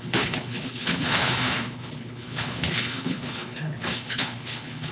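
Fabric curtains rustling as they are pushed and pulled along a shower curtain rod, with light knocks from the rod and a sharp click near the end.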